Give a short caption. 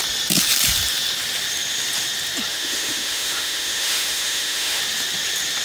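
Branches and leaves rustling and knocking as someone climbs about in a tree.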